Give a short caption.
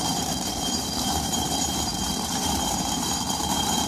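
Hand-turned stone quern being rotated, the upper stone grinding steadily on the lower one as it cracks whole urad dal into split dal: a continuous rumbling, gritty grind. A steady high-pitched whine runs underneath.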